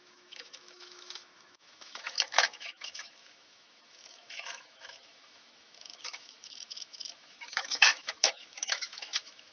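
Clicks and knocks of small steel parts and tools handled on a granite surface plate, the loudest knock about eight seconds in. Near the end comes a scratchy rasp as a height-gauge scribe marks lines on the layout-dyed steel guard stock.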